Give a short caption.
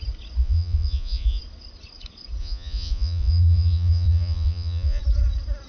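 An insect's steady high-pitched trill, slightly pulsing.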